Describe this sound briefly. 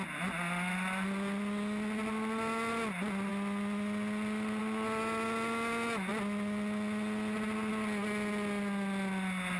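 Yamaha YZ85 two-stroke single-cylinder engine in a Honda RS125 road-race bike, running under power at a steady, slowly rising pitch through a long corner.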